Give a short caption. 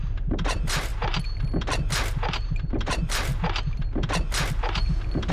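Bulgarian MG1M belt-fed machine gun, a PKM copy in 7.62 NATO, firing.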